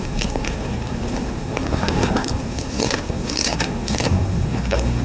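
A person chewing a mouthful of fresh strawberry, with a few sharp mouth clicks and smacks spread through the chewing.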